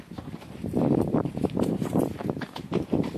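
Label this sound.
footsteps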